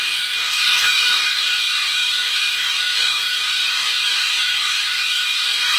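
A steady hiss with a few faint, constant hum tones and no low end, like machine or room noise.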